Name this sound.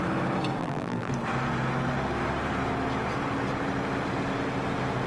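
tractor engine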